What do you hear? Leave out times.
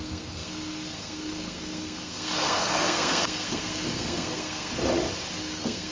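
Wooden spoon knocking and scraping against aluminium frying pans as browned roe deer meat is tipped from one pan into the other.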